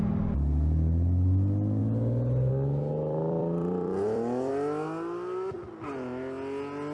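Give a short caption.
BMW M3 inline-six accelerating hard and passing.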